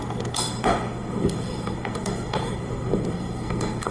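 A handful of scattered light clicks and taps from a hex screwdriver working a screw into a carbon-fibre drone frame, with the frame shifting in the hands.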